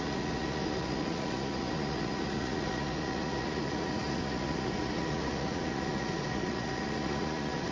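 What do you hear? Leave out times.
Helicopter in flight: engine and rotor noise as a steady, loud drone, with a few steady whining tones held over it.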